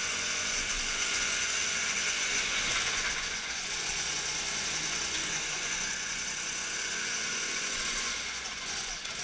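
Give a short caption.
Indoor rental go-kart engine running hard under way, heard on board, its note shifting up and down with the throttle through the corners, with other karts' engines running alongside.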